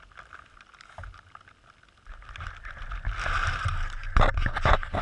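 Leaves and grass rustling and scraping against the camera housing. Quiet at first, it grows louder a little over two seconds in, and a quick series of sharp knocks follows near the end.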